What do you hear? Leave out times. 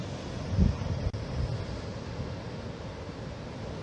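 Ocean surf breaking and washing over rocks, a steady rushing.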